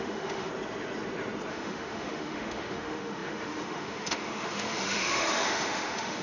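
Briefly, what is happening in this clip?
Steady engine and road noise heard from inside a car while driving.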